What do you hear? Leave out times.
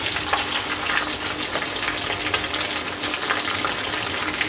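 Breaded chicken wings sizzling and crackling steadily in hot oil in a wok, with tongs now and then knocking against the pan as they turn the pieces.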